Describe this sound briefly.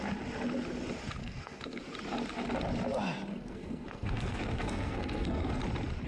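Mountain bike riding fast downhill on a dirt trail: tyres rolling over dirt and stones with the bike rattling over the bumps, and wind buffeting the microphone.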